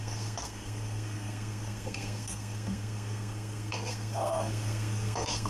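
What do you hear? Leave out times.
Wooden spatula scraping and knocking against a pan while tossing cooked rice noodles.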